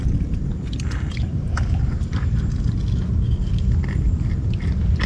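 Small wet clicks, scrapes and squelches as hands grapple a mud crab in a shallow pool of mangrove mud, scattered irregularly over a steady low rumble.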